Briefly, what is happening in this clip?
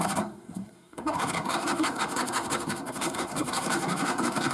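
Scratchcard latex being scratched off in quick, continuous rasping strokes.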